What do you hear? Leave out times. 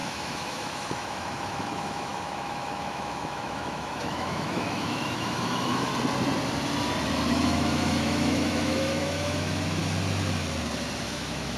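New Flyer D40LFR diesel transit bus pulling away and passing close, its engine running with a whine that glides in pitch as it accelerates.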